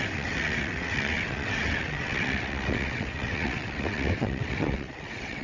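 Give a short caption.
Class 390 Pendolino electric multiple unit passing through at speed.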